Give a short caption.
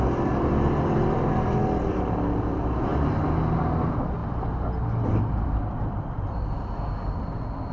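Cummins 6CTA8.3 turbo-diesel of a 1991 BMY M925A2 military 6x6 truck running as the truck drives slowly, heard from inside the cab.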